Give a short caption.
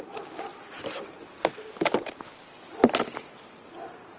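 Handling noise from lifting a riflescope out of its box packaging.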